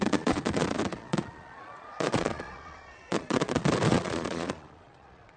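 Fireworks closing barrage: rapid volleys of shell bursts and crackling come in three dense clusters, the last stopping about five seconds in.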